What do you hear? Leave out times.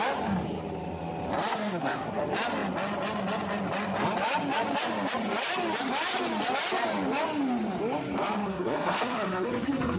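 A Honda Hornet's inline-four engine revved hard again and again with quick throttle blips.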